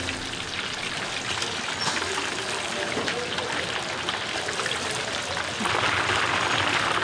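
Chicken deep-frying in a wok of hot oil: a steady crackling sizzle that becomes clearly louder about five and a half seconds in.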